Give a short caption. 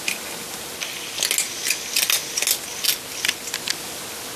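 Domestic cat crunching dry kibble from a plastic feeder bowl.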